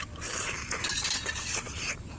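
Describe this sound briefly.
Close-up eating sounds of boiled beef head: wet chewing and lip-smacking, with a knife clicking and scraping against the bone. Many short clicks throughout.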